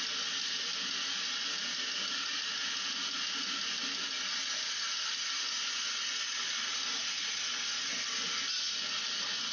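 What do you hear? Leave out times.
Steady hiss of a water jet from a hose spray gun, blasting onto a window-type air conditioner's chassis during cleaning.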